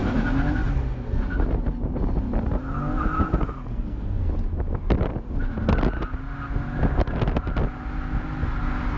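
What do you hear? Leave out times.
BMW E36 engine heard from inside the cabin, revving up and down over and over while the tyres squeal in wavering screeches as the car slides through corners.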